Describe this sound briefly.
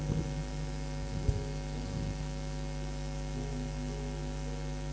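Steady electrical mains hum with a stack of even buzzing overtones, typical of a sound system or recording feed with nobody speaking.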